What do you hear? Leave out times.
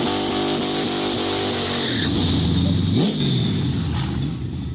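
Drag-racing car engines revving hard, rising and falling.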